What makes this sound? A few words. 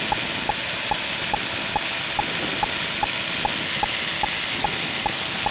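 aircraft engine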